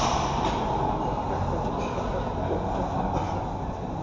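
Busy gym room noise: a steady din of distant voices and equipment, with a brief sharp clatter at the very start.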